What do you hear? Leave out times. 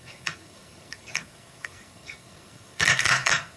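Irregular clicks and short crackles from a loudspeaker wired through a coupling capacitor to the output of a homemade switch-mode power supply. There is no steady hum or whine between them.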